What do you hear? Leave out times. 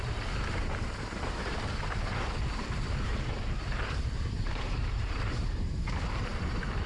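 Wind buffeting the microphone of a chest-mounted action camera while a mountain bike runs down a dirt singletrack, with the tyres rolling over loose dirt. It is a steady, loud, low noise.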